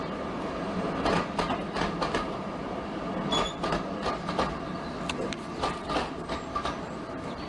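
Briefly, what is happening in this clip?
Steam-hauled passenger train rolling past, the coach wheels clicking over the rail joints in a steady clickety-clack.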